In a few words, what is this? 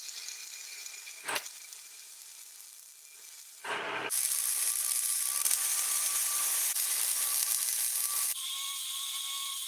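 welding and grinder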